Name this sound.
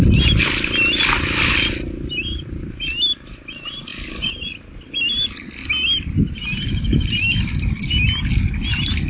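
wind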